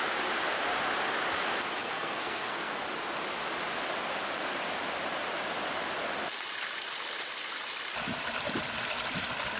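Mountain creek rushing over boulders: a steady rush of water whose tone changes abruptly several times, with a few faint low knocks about three quarters of the way through.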